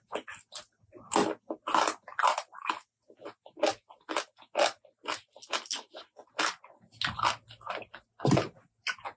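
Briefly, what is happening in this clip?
Close-miked eating: crunchy bites and chewing of a spicy Thai apple snail salad with raw vegetables, in repeated bouts of crisp crunching.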